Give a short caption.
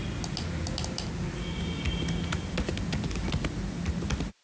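Typing on a computer keyboard: irregular key clicks over a low room hum.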